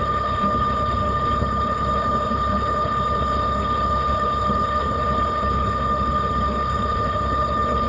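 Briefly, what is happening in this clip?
Underwater diver propulsion vehicle's electric motor running at constant speed: a steady high whine over a low hum, with no change in pitch or level.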